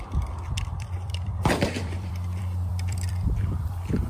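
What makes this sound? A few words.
pistol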